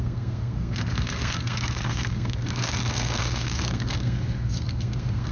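Plastic-wrapped crepe streamer packs crinkling in irregular bursts as they are handled on their pegboard hooks, starting about half a second in and dying away near the end, over a steady low hum.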